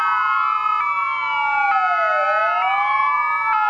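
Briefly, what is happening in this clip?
Sirens of several fire engines and an ambulance sounding together.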